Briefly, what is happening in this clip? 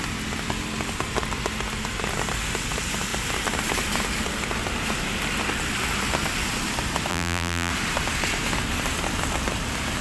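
Light rain (drizzle) pattering, with many small scattered drop ticks over a steady hiss.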